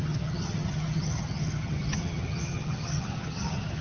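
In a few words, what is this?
insect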